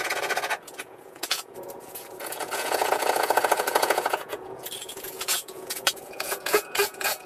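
A ratchet wrench clicking in quick runs as suspension bolts are tightened, with scattered metal clinks and knocks of tools and hardware.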